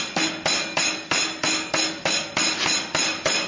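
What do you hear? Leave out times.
Meat mallet pounding a veal cutlet under plastic wrap on a wooden cutting board.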